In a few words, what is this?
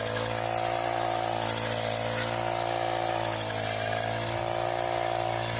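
brush cutter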